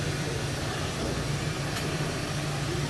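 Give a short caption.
A steady low machine hum, with a few light clicks.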